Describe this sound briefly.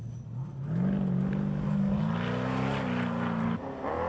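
Trophy truck engines revving hard as one desert race truck after another climbs past, the pitch rising and falling with the throttle.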